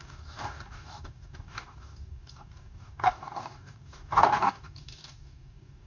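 A few faint, short scrapes and rustles as a wooden craft stick spreads glue across a canvas, the loudest about four seconds in.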